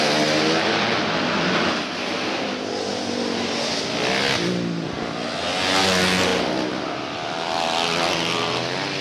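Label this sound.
kart engine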